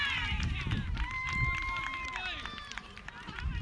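Excited high-pitched shouting, with a name called out at the start and one long, steady high shout held for about a second a little over a second in.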